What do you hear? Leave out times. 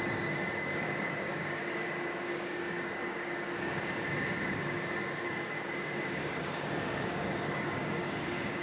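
Airbus A320 jet engines heard from a distance on final approach and landing.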